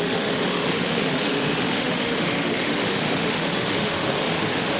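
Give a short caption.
Freight train of open wagons rolling past at speed: a steady, loud rush and clatter of wheels on the rails.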